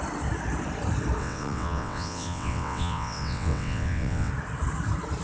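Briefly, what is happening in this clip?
Motorcycles passing on the road below, a steady wash of small engines and tyre noise. Birds chirp briefly several times over it.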